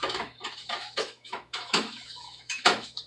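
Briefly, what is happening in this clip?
Bare hands squeezing and kneading a wet raw ground-meat meatloaf mixture in a bowl.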